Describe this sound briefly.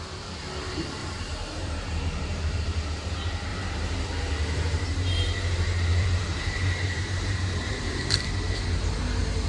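A steady low hum.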